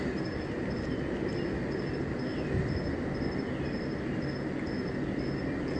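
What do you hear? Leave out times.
Crickets chirping.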